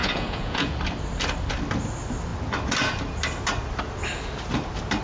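Irregular sharp metallic clicks and clinks, the loudest about halfway through, from a socket wrench tightening the bottom bolts of a Humvee's above-water exhaust muffler, over a steady low background rumble.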